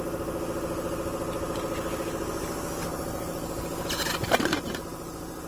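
Steady machine hum with several fixed tones, with a few short clattering knocks about four seconds in and again near the end.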